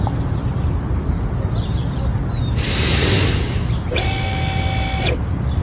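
A JCB 3DX backhoe loader runs faintly with a low rumble while its boom is raised. There is a short whoosh about three seconds in, and a steady whine lasting about a second near the end.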